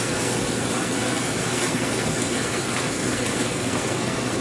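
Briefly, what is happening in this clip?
Freshly microwaved bacon sizzling and crackling on the conveyor of a 915 MHz industrial microwave oven, with a few sharp pops, over the steady hum of the running conveyor line.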